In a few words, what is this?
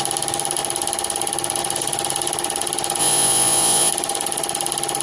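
machine hum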